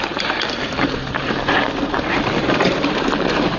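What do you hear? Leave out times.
Mountain bike rolling down a rough dry dirt trail: tyres crunching over loose ground.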